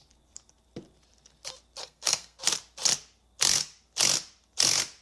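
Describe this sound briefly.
Impact wrench run in about ten short bursts, each a rattling whirr and the later ones longer, driving the special hexagonal nut tight on a Yamaha QT50 final drive.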